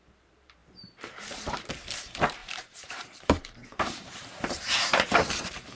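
Paper rustling and soft knocks of a picture book being handled and lowered, its pages rubbing, starting about a second in after near silence.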